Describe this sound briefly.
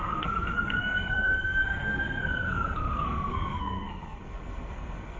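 Emergency-vehicle siren giving one slow wail.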